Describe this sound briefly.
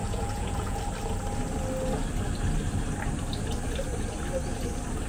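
Water pouring steadily from a pipe into a stone trough, with small splashes as a hand works in the water.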